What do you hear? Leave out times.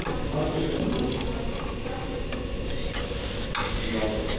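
A few light, scattered metallic clicks and ticks as screws and a hex key are handled and set into the screw holes of the actuator's handwheel flange.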